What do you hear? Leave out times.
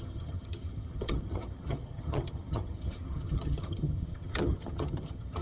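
Plastic front grille of a Ford Focus Mk2 being tugged and forced against its retaining clips, giving a string of irregular plastic clicks, creaks and knocks.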